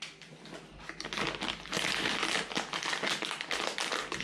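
Plastic dog-treat packet crinkling as it is handled and rummaged by hand: a dense run of crackles that builds up, is loudest in the middle and dies away near the end.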